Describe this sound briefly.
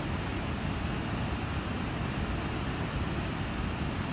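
The American Falls at Niagara: a steady, unbroken rush of water plunging over the falls.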